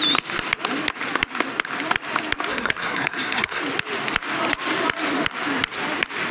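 Rhythmic clapping in time, about three claps a second, over the murmur of a crowd. The clapping stops near the end.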